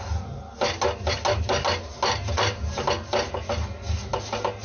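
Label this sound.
spatula stirring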